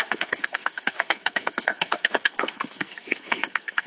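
Loose fists tapping the front and side of a thigh through trousers, a fast run of faint, light taps at about six a second, as a self-massage to loosen the muscle.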